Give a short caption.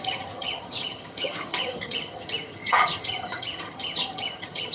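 Garden ambience.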